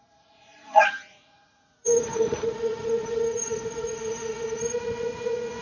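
Racing quadcopter's motors and propellers whining in flight: a short swelling whoosh that rises and falls about half a second in, then after a brief gap a steady high whine from about one and a half seconds in.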